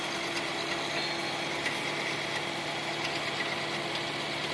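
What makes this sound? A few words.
machine tool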